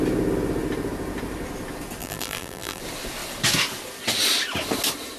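Cummins 4 kW RV generator winding down after being switched off. Its hum falls in pitch and fades away over about two to three seconds, and a few light clicks and knocks follow near the end.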